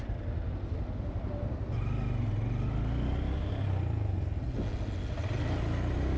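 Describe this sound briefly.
Motorcycle engine running as the bike pulls away and rides through city traffic.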